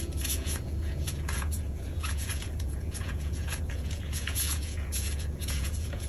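Gloved hands pulling apart a cluster of shimeji mushrooms: the rustle of disposable plastic gloves and many small irregular snaps and crackles as the stems break off. A low steady hum runs underneath.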